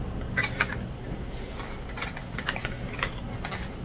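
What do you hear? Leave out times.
Scattered light clicks and rustles of a plastic crochet hook being handled and worked out of its cardboard-backed package.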